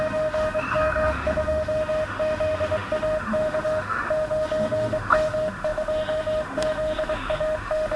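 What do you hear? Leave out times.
Morse code (CW) signal on the 10-metre amateur band near 28.033 MHz, heard through a shortwave receiver: a single steady tone keyed on and off in dots and dashes over band hiss.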